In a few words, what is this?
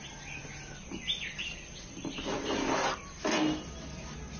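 steel table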